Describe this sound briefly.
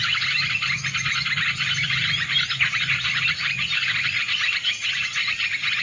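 Dense, unbroken chirping and twittering of many birds over a low steady hum.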